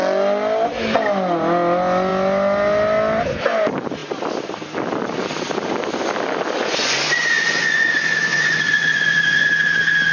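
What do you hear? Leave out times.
A car's engine revving hard.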